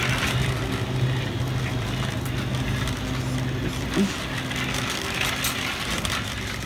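Shopping cart being pushed, its wheels rattling and clicking over the floor, over a steady low hum.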